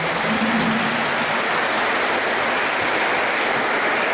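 A crowd applauding: steady, dense clapping right after singing stops.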